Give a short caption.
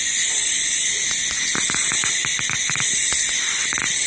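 Night insects chirring steadily outdoors, a continuous high-pitched hiss in several layers.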